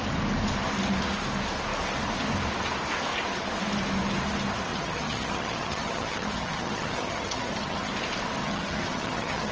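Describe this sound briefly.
Steady heavy rain falling, an even hiss.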